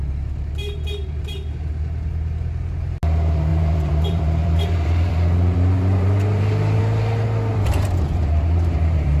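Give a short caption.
Mitsubishi Colt L300 minibus running at speed, heard from inside the cab, with engine and road noise.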